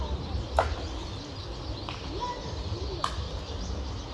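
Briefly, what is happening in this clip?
Outdoor ambience: faint bird chirps over a steady low rumble, broken by several sharp clicks.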